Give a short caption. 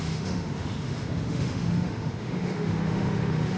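Container wagons of a freight train rolling steadily past on the rails.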